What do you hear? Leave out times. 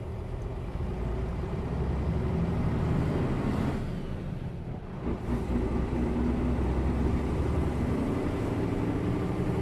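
Mercedes-Benz O407 bus's diesel engine pulling under way, heard from inside the bus with road noise.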